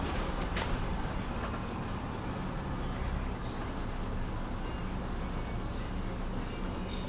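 Double-decker bus's engine running and road noise, heard from inside the upper deck as it drives along, with a low thud near the end.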